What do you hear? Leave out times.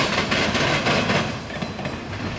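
Freight train cars rolling past close by, steel wheels clickety-clacking over the rail joints.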